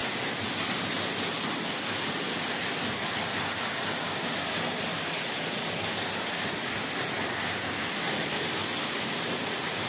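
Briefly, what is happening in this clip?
Borewell water pouring steadily from a pipe into an open dug well, a falling stream splashing onto the water surface below.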